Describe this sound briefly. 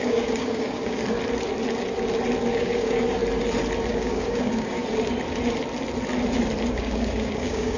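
Steady hum of a honeybee colony crowding over brood comb, held at an even pitch.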